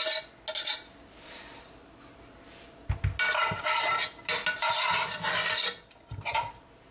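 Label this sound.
spoon and pot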